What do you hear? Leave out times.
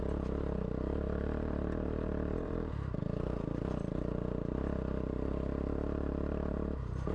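Single-cylinder engine of a Bajaj Pulsar AS200 motorcycle pulling in a low gear, its pitch rising and falling with the throttle.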